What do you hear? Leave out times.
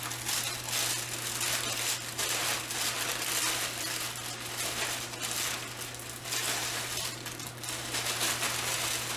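Crinkling and rustling of plastic snack packaging being handled and opened, in irregular crackles.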